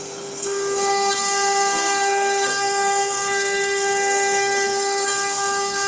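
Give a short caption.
CNC router spindle whining at a steady high pitch as its bit cuts a sheet.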